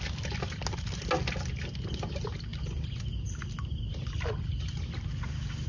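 Water trickling and splashing, over a low steady rumble, with one sharp knock about a second in.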